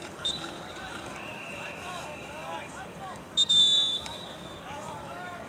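Referee's whistle stopping play. A short blast and then a longer, loud blast come a little before the middle. A fainter high steady whistle tone sounds earlier. Spectators chat throughout.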